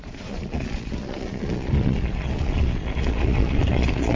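Orbea Occam TR M30 full-suspension mountain bike rattling over a dirt forest singletrack: tyres crunching on dirt and the bike clattering over bumps in a dense run of small knocks, getting louder in the second half.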